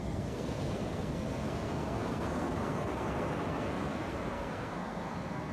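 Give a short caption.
Pacific Ocean surf breaking and washing up a sandy beach.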